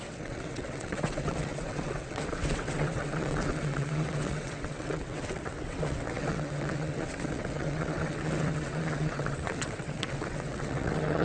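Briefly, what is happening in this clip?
Mountain bike riding fast down a leaf-covered dirt trail: tyres rolling over dry leaves and dirt, the bike rattling over bumps, with wind rushing over the microphone.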